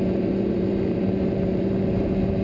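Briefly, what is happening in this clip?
Ultralight trike (motorized hang glider) engine and propeller running steadily at cruise power in flight, a constant even drone, with wind rushing over the microphone.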